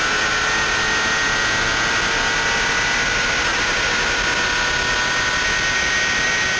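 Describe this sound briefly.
Motorcycle engine held at high revs at speed, its pitch nearly level, under loud, steady wind rush on a camera mounted on the bike.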